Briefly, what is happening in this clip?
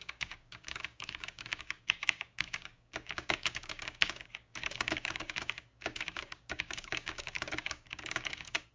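Gaming-style typing on a Logitech G Pro X mechanical keyboard, keys W, A, S, D, Shift and spacebar.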